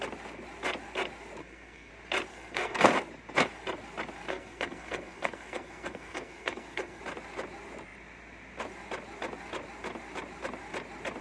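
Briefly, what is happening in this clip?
Inkjet printer's print-head carriage shuttling back and forth across the page, making a rapid, regular ticking run with a few louder clatters and short pauses between passes.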